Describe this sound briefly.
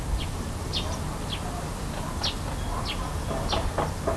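Small birds chirping in quick, short, high calls over a low outdoor rumble.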